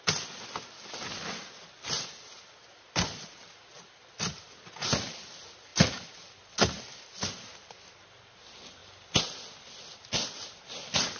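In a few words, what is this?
tool blows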